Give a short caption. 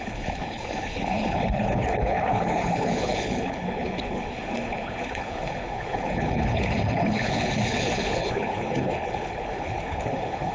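Scuba regulator breathing heard underwater.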